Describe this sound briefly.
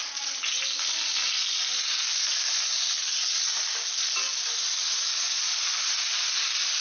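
Torpedo scad frying in hot oil in a nonstick wok with a steady, high sizzle. A few light knocks and scrapes of a metal spatula sound as the fish is turned.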